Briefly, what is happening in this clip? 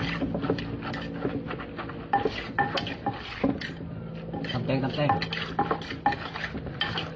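Wooden pestle knocking and a metal spoon clinking and scraping inside a mortar as a spicy salad is pounded and tossed.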